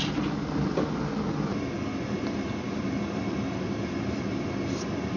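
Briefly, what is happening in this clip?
Gas forge burner running.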